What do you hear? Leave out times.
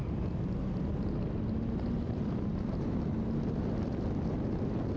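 Caterham 420R's four-cylinder Ford Duratec engine pulling hard at full throttle, heard from inside the open cockpit with wind buffeting the microphone.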